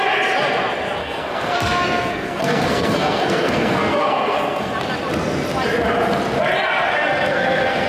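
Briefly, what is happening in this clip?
Voices of players and spectators calling and chattering through a youth basketball game in a gym, with a basketball bouncing on the hardwood floor now and then.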